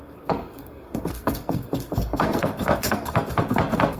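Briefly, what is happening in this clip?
Silicone spatula mashing ripe bananas in a glass mixing bowl: a couple of single knocks.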